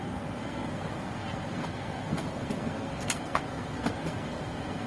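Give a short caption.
Steady rush of air and equipment noise on the flight deck of a parked Boeing 747-400, typical of its air conditioning and ventilation running before departure.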